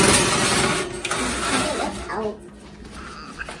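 Metal baking sheet scraping and rattling as it is slid onto a wire oven rack, loudest in the first second and then fading.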